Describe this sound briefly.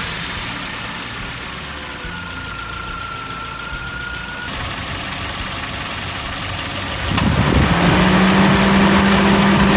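Car engine idling.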